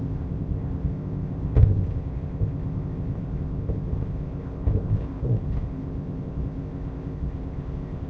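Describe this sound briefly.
Steady low rumble of a car on the move, engine and tyre noise heard from inside the cabin, with a few faint scattered clicks and knocks.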